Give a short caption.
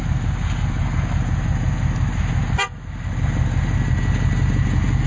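Vehicle engine running with a steady, pulsing low rumble.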